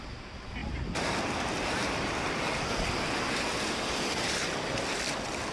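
Wind rumbling on the microphone, then after an abrupt cut about half a second in, a loud steady wash of sea surf breaking and running up the shore, with wind buffeting the microphone.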